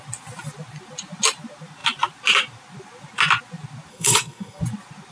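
A handful of separate computer keyboard keystrokes, entering a number into a field, each a short faint click about half a second to a second apart.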